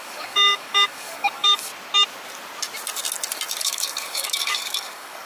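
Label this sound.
metal detector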